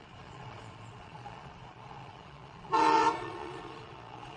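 Sri Lanka Railways Class M2D diesel-electric locomotive sounding one short horn blast about two and a half seconds in, over the steady low hum of its diesel engine running.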